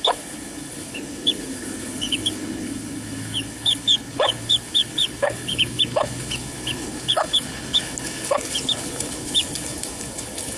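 Miniature Cochin chicks peeping: many short, high cheeps, with a few louder, sharp calls about a second apart.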